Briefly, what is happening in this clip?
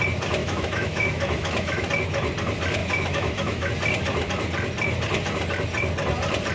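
Wet-wipe folding and packing machine running steadily.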